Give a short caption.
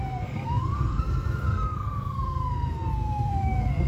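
An emergency vehicle's siren wails in two slow rise-and-fall cycles over the low rumble of passing freight trains.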